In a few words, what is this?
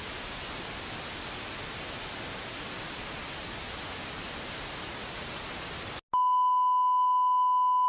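test tone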